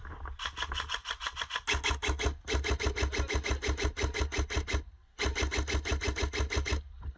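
Upgraded Specna Arms electric airsoft rifle firing long full-auto bursts: a rapid, even rattle of shots from the gearbox cycling. The fire gets louder about two seconds in, and there is a short pause about five seconds in.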